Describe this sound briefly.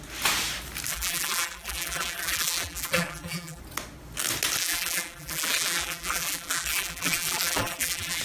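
Black plastic parcel wrapping crinkling and rustling as it is pulled and torn open by hand, in irregular crackles throughout.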